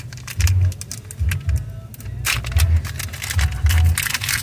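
Foil Pokémon booster pack wrapper crinkling as it is torn open across the top: a run of small crackles, with one louder crackle about two and a half seconds in.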